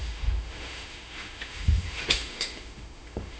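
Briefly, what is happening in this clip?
A German Shepherd and a cat play-wrestling on a hardwood floor: scattered scuffles, taps and claw scrapes, a few louder thumps, and occasional noises from the dog.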